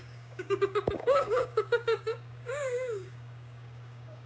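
A girl laughing in a string of quick giggles with her mouth stuffed with marshmallows, then a short wavering hum of laughter about three seconds in.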